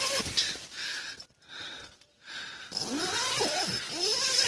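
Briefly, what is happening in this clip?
Tent door zipper pulled open in several separate pulls, each a rasp that rises and falls in pitch with the speed of the hand, with nylon tent fabric rustling in between.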